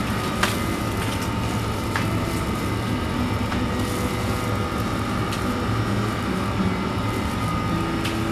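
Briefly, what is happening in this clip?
Steady hum of supermarket refrigerated display cases, with a faint high whine and scattered light clicks.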